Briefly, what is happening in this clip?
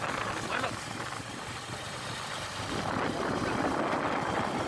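Motorcycle engine running on the move, with wind buffeting the microphone.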